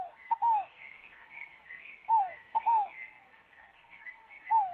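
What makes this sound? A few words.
dove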